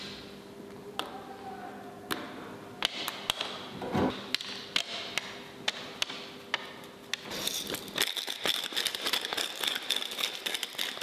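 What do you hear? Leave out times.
Paper rustling and crinkling with many light clicks and taps from hands preparing raw salmon steaks: patting them with a paper towel, setting them on baking paper and sprinkling chopped garlic and salt over them.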